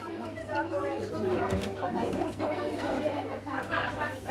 Kornik, imbis/café in front of the castle - busy café
café full with visitors. people making orders, going in and out of the place, clank of cutlery, puff of kitchen machinery.